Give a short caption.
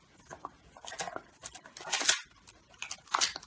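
A dog biting and chewing a buttered crispbread.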